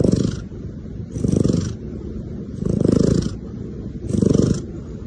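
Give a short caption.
Cat purring.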